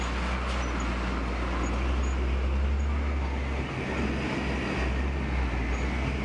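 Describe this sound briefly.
Hino diesel tanker trucks' engines running at low speed, a steady deep rumble, as the trucks crawl through soft sand and dirt.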